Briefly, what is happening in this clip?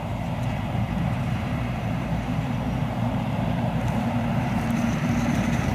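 A motor vehicle's engine rumbling steadily, growing slowly louder.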